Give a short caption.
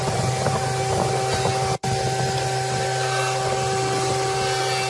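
Air compressor motor running with a steady low hum, supplying air to a pneumatic brad nailer.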